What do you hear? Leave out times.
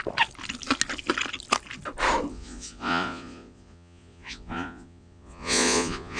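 Close-miked eating.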